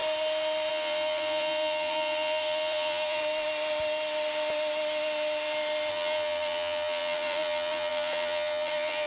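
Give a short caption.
Radio commentary's goal call: one long note held at a single steady pitch, starting with a quick downward sweep.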